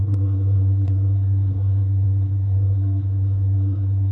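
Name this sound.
film score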